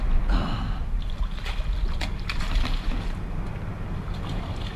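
Water splashing and sloshing around a fishing kayak, in a few short irregular bursts, over a steady low rumble of wind on the microphone.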